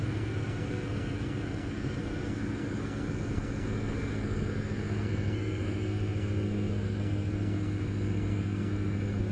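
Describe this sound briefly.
Ultralight gyrocopter's engine and propeller running steadily in cruise flight, heard from the open cockpit: a constant low drone with a few steady higher engine tones over rushing airflow.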